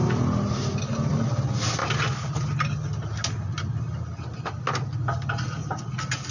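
Scattered sharp metallic clicks and knocks of a hand wrench on the bolts of a clutch cover (pressure plate) as it is loosened and taken off, over a steady low mechanical hum.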